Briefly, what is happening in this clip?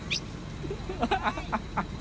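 Young long-tailed macaques giving short, high squeaks and squeals.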